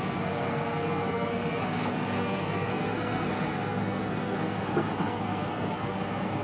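Steady running hum of heavy railway track-laying machinery, with one short click about four and a half seconds in.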